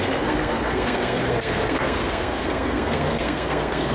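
Marker pen writing on a whiteboard in a quiet room: a few short strokes in the first two seconds, over faint low, steady tones.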